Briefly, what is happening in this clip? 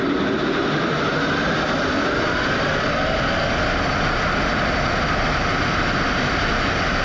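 Metal lathe running at high speed with a camera spinning in its chuck.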